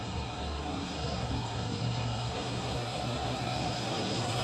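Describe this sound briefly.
Diesel engines of two Hino heavy trucks straining up a steep grade, one towing the other on a cable. The steady low engine drone grows louder as they come closer.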